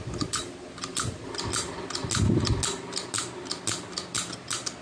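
Stainless-steel 50 ml automatic livestock syringe being squeezed and released over and over: a run of sharp metallic clicks, about three to four a second, as the plunger pumps and draws back on its own.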